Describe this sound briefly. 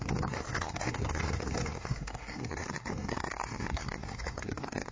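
Nordic skate blades scraping and crackling over a thin layer of snow on natural lake ice, a continuous gritty hiss that swells and eases in loudness, with low wind rumble on the microphone.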